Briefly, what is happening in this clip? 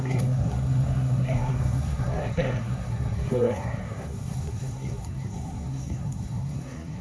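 Supermarket aisle ambience: a steady low hum and rumble.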